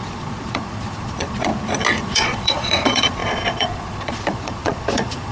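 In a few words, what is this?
hand tools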